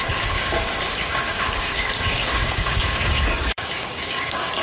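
Chicken wings deep-frying in hot oil in Dutch ovens on a propane camp stove: a steady bubbling sizzle with fine crackles, which breaks off for an instant almost four seconds in.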